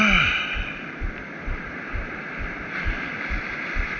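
Surf washing over the shallows, a steady hiss of foam, with wind buffeting the microphone in low thumps several times a second. Right at the start a short voiced groan rises and falls in pitch, lasting under a second.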